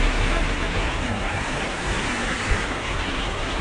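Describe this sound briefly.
Heavy rain falling steadily on a city street.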